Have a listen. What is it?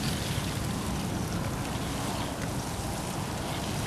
Soundscapes > Nature
A light breeze, the rustle of reeds. The rustle of dry grass
breeze, dry, gras, reeds, rustle, rustling, wind